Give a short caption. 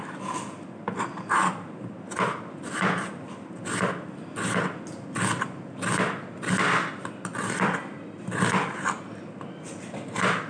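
Kitchen knife slicing a red onion into thin slices on a cutting board.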